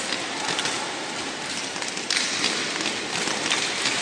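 Roller-ski wheels rolling over the hard rink floor: a steady rolling rumble and hiss with scattered light clicks.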